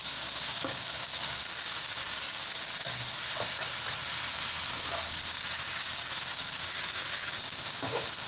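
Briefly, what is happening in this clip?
Emperor vegetable (ti wang cai) greens and mushrooms sizzling steadily as they are stir-fried in a wok, tossed with a spatula that makes a few short clicks against the pan.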